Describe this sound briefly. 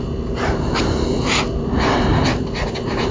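Acrylic paint marker tip scribbling on tan sketchbook paper, filling in a dark blue swatch.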